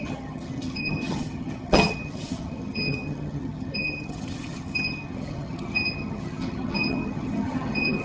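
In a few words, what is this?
medical device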